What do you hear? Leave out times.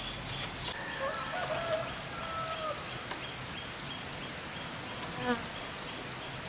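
Insects chirring steadily at a high pitch.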